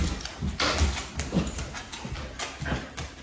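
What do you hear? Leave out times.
Border collie's toenails clicking irregularly on a hard kitchen floor as it moves about, faint, with a few brief puffs of breath.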